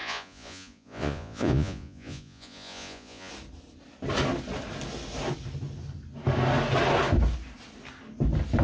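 A wooden-framed epoxy panel on a board being set down and pushed about on a wooden workbench: a sharp wooden knock about one and a half seconds in, then three longer bursts of wood scraping and sliding on wood.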